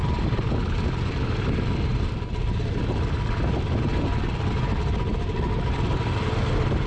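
Motorcycle engine running steadily while riding a rough gravel track, mixed with wind and road noise on the microphone.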